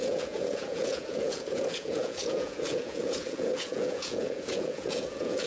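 Steady din of a street protest crowd, with scattered short clicks and rustles close to the microphone.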